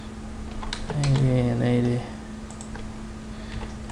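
Light computer keyboard and mouse clicks as parameter values are typed in, a few sharp taps about a second in and again near three seconds. About a second in, a man's voice holds one drawn-out hesitation sound for about a second.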